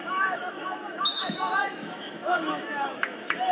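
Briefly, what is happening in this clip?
Arena crowd noise: many overlapping voices chattering and calling out.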